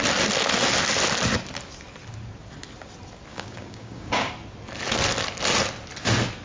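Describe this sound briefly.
Plastic packet of dried hot chili powder crinkling and rustling in repeated bursts as it is handled, opened and shaken out.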